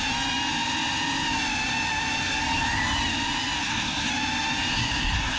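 Cinewhoop FPV drone's brushless motors and ducted propellers whining, the pitch rising and falling with throttle as it flies, heard from the GoPro on board. A couple of brief low bumps about five seconds in.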